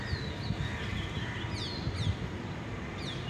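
Birds chirping: short, sharply falling notes, several in quick succession, over steady outdoor background noise.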